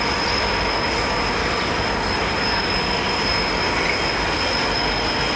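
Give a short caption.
Three diesel-electric freight locomotives, two G-class units and HL203, hauling a container train past at close range. The engines rumble steadily under a rolling wheel noise, and a steady high squeal from the wheel flanges on the curve holds throughout.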